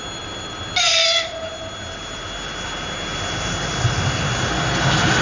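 EP2K electric locomotive hauling a passenger train: a short horn blast about half a second in, then the rumble of the approaching train growing steadily louder as it draws level.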